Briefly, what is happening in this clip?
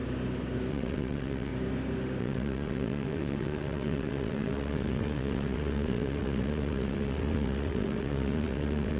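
Log skidder's diesel engine running steadily under way, heard from inside the operator's cab.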